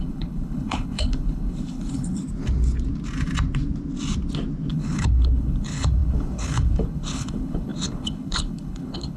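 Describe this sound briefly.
A carving knife cutting into wood by hand: quiet, irregular short cuts, clicks and brief scrapes, a few sharper ones standing out.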